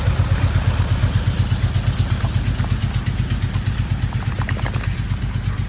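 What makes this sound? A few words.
pump engine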